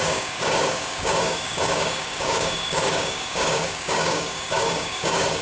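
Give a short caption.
Steam locomotive letting off a steady hiss of steam.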